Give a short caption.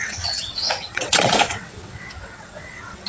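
Lead cast-net sinkers clicking and knocking together as they are handled and threaded onto nylon cord.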